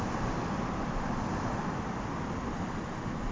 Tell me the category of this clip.
Soundscapes > Nature